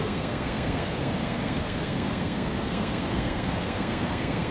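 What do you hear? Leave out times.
Floodwater from the overflowing Korana river rushing in a shallow sheet across grass and bare ground.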